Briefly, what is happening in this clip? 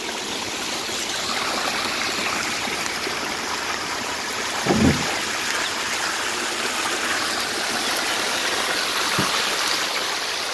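Water running and splashing steadily in a shallow catfish-rearing tank crowded with magur fingerlings.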